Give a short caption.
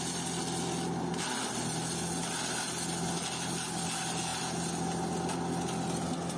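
Electric-motor-driven hammer-type chaff cutter running steadily under load, shredding dry crop stalks as they are fed in: a constant machine hum with the noise of the stalks being chopped.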